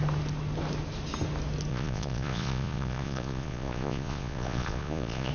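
Footsteps on a hard floor, irregular taps, over a steady low hum.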